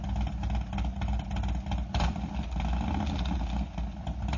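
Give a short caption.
Harley-Davidson Dyna's V-twin engine idling through a Bassani Road Rage II two-into-one exhaust, a steady, fast, lumpy beat.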